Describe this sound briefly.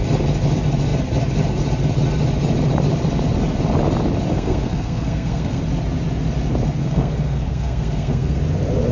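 Car engines running, a steady low rumble with a few brief swells as engines rev.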